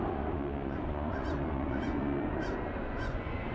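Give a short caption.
Airbus A320-232 climbing away after takeoff, its IAE V2500 turbofans giving a steady jet rumble.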